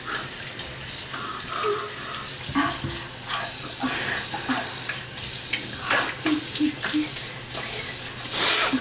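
Tap water running into a bathroom sink, with short splashes as it is scooped onto a face; one louder splash near the end.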